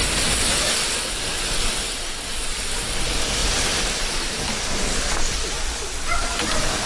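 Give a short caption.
Pesticide pressure sprayer hissing steadily as it sprays, over a constant low rumble.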